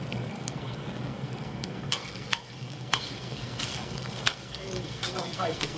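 Okonomiyaki frying on a hot iron teppan griddle, a steady sizzle, with about five sharp metal clacks of spatulas striking the plate.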